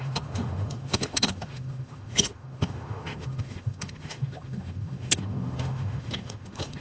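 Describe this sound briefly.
Scattered metallic clicks and clinks of an open-end wrench on the mounting bolts of a rear drum-brake wheel cylinder as it is unscrewed, over a steady low hum.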